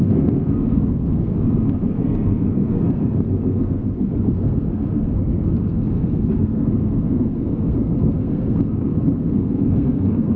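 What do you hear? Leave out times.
Cat D5K2 crawler dozer's diesel engine running steadily.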